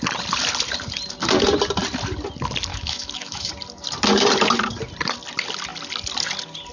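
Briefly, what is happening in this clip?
Water splashing and trickling in a metal basin as plastic water bottles are washed and poured out.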